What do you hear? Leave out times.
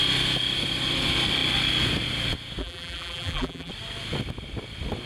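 A motor vehicle's engine running steadily, mixed with wind and road noise.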